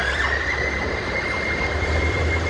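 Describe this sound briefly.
Fire truck sirens and engine rumble as two appliances pull out on a call.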